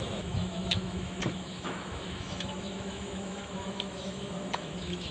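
Close-up eating sounds of ripe mango being sucked and bitten off the peel, with several sharp wet smacks and clicks, over a steady low hum.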